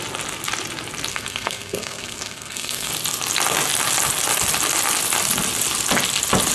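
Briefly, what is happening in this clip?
Floured cod fillet frying in hot oil and butter in a pan.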